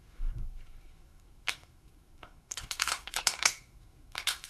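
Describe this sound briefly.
Foil-lined candy wrapper crinkling and tearing as it is opened, in irregular bursts of crackling with short gaps between.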